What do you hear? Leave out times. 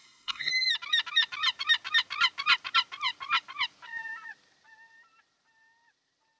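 Osprey calling at close range.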